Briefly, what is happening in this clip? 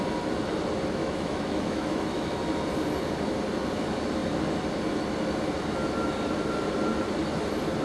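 Reading & Northern excursion passenger train rolling steadily along the track, heard from aboard a car as an even rumble of wheels on rails.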